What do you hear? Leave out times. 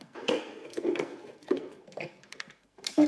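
Plastic jar and lid of an electric blender clicking and knocking as they are fitted into place.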